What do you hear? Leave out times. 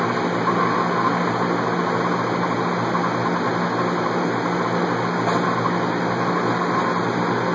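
Steady machine hum with a hiss, even throughout.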